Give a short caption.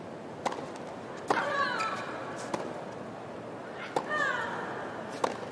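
Tennis rally.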